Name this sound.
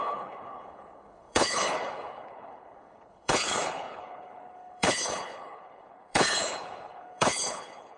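pistol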